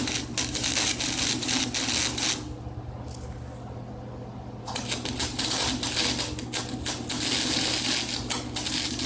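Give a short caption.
115-volt Handy MIG flux-core welder arc crackling and spitting as it welds links of light-duty steel chain.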